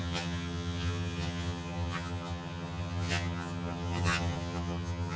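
BMW Z4 35is's twin-turbo straight-six idling steadily, with a few light clicks and knocks over it.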